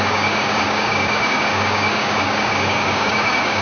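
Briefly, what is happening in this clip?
Large MAN Diesel engines running.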